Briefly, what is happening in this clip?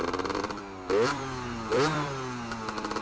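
Yamaha F1ZR's two-stroke single-cylinder engine running on the move, blipped again and again: each rev jumps sharply in pitch and drops straight back, often several in a row, between steadier stretches. The engine is still warming up.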